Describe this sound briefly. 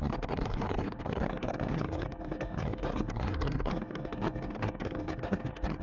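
Loud, steady wind rumble on the microphone aboard a Bennington RCW 2575 tritoon boat running at speed through choppy water. The outboard and the rush of the hull through the water are mixed in.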